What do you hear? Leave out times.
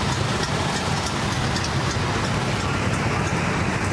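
Motorcycle riding through city traffic, heard from the pillion seat.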